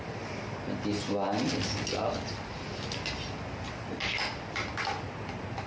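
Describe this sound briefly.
Hard plastic clicks and knocks from video doorbell housings being handled and set down on a table: separate taps spread through.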